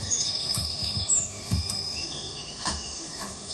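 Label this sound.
birds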